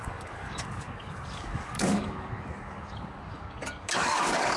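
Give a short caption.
Case IH tractor.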